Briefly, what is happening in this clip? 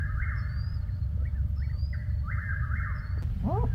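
Barred owl hooting in its 'who cooks for you, who cooks for you-all' rhythm.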